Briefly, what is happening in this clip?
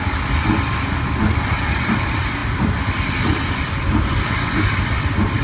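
Steam locomotive working slowly with its cylinder cocks open: hissing blasts of steam in a slow, roughly even rhythm over a low rumble.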